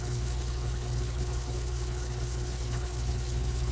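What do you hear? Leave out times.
Steady electrical hum with a layer of hiss, unchanging throughout.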